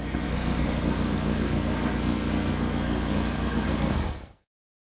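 An engine running steadily at idle, cut off suddenly a little over four seconds in.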